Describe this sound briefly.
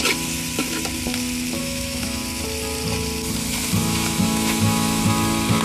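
Squid pieces sizzling in hot oil in a metal pan, with a metal spatula scraping and clacking against the pan as they are stirred.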